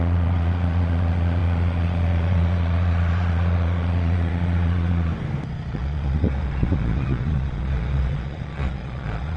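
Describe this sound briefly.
Diesel tractor engines running and idling, a steady low drone that shifts abruptly a few times as the sound changes between takes.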